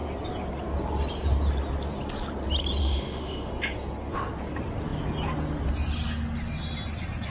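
Low rumble of handling and movement, heaviest for a couple of seconds about half a second in, with a few faint bird chirps over it.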